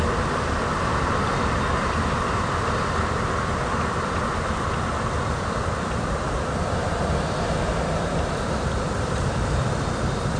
remscheid: johann-sebastian-bach-straße - the city, the country & me: on the rooftop
stormy night, mic on the rooftop
the city, the country & me: march 27, 2014
Remscheid, Germany